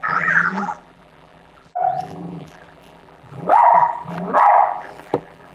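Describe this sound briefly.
Puppy barking and yipping in about six short bursts.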